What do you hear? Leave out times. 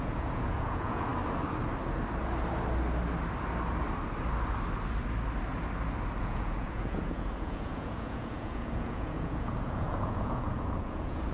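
Road traffic noise with cars passing, heard from a moving bicycle, with wind rumbling on the microphone.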